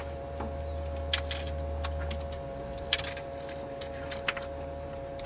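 Scattered light clicks and ticks of fishing gear being handled on a bass boat's deck, about one a second, over a steady low hum with a faint high whine; the low hum drops away about two and a half seconds in.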